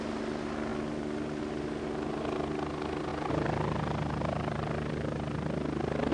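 Sécurité Civile EC145 rescue helicopter hovering and coming down to land: the steady whine of its turbines over the low, pulsing chop of the rotor, which grows louder about halfway through.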